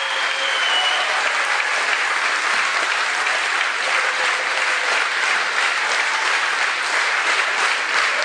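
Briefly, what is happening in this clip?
Audience applauding.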